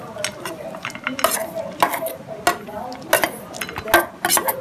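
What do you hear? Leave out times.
A metal spoon scraping and clinking against a stainless steel bowl, scooping a dry mix of peanuts and chopped vegetables out onto a plate, in irregular sharp clinks and scrapes.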